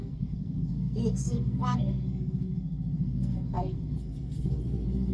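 A steady low mechanical hum, like a motor running, continues under a few brief spoken words.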